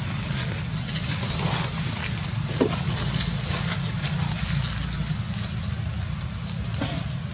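Crackling rustle of dry leaf litter with scattered small clicks as macaques move about close by, over a steady low rumble.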